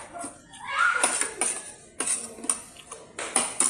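Tableware clinking as someone eats a meal: about ten sharp, separate clinks against a plate, scattered irregularly.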